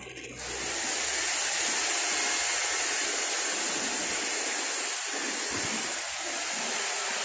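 Oxy-fuel brazing torch flame hissing steadily while heating copper refrigerant pipe joints; the hiss grows louder about half a second in.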